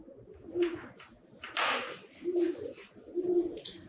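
A bird cooing faintly in the background, a short low call repeated about once a second. There is a single sharp tap about two seconds in.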